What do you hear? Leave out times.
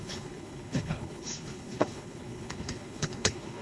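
Typing on an HP laptop keyboard.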